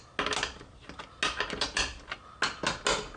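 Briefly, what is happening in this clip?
Irregular metallic clicks, taps and clatter of a wrench and hand tools working on the parts of an antique Rottler cylinder boring bar.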